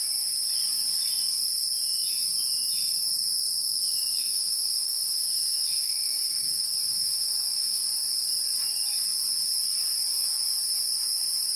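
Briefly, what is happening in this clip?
Steady, high-pitched chorus of insects, crickets trilling without a break.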